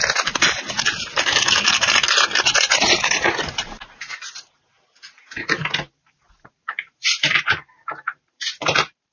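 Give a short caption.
Plastic bags of diamond-painting drills crinkling while the tiny resin drills rattle and pour into small plastic storage containers.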